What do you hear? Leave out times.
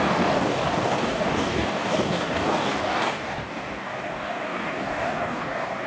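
Passenger trains passing through a main-line station at speed.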